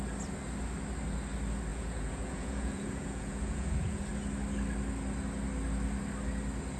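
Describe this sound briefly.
Steady outdoor background rumble with a faint continuous hum and no distinct events.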